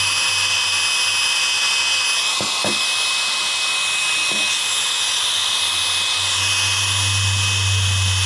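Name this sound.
heat gun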